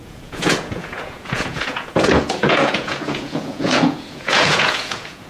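Kittens scuffling in a bathtub: a plastic shower curtain liner rustling and paws bumping on the tub in irregular bursts, loudest about two seconds in.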